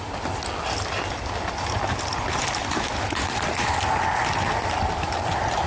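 Horse's hoofbeats on soft arena dirt while it is ridden at speed around barrels, coming as irregular dull knocks that are thickest in the middle.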